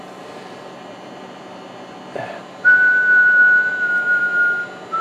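A person whistling a steady single note into a CB radio microphone for about two seconds, as a modulation test watched on an oscilloscope; a second, slightly lower whistle starts near the end. A low steady hum lies under it.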